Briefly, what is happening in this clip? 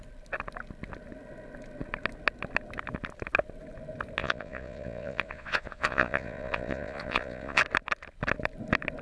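Underwater sound picked up by a camera submerged over a coral reef: a muffled water wash with a steady hum and many scattered sharp clicks and crackles.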